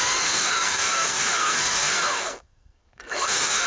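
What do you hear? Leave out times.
Cordless Makita chainsaw motor and chain spinning freely with no load: a few quick trigger blips.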